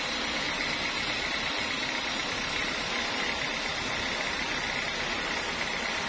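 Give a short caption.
Sawmill band saw running steadily: a constant mechanical drone with an even high whine.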